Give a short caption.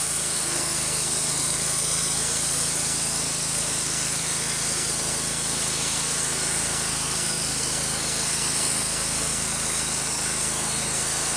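Wood-Mizer LT35 hydraulic band sawmill sawing through a walnut log: its engine runs steadily as the band blade cuts along the log.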